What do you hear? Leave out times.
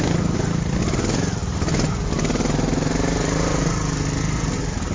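Trials motorcycle engine at low revs, picking its way up a rocky trail. The revs rise and fall with short throttle blips, and sharp knocks and rattles come from the bike over the rocks.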